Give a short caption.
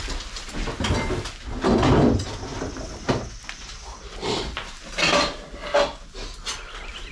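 Household items being handled and moved about by hand: irregular knocks, clatters and rustles.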